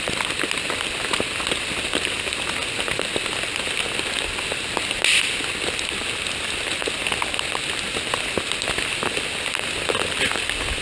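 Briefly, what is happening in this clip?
Wood campfire burning: a steady hiss with irregular sharp pops and crackles.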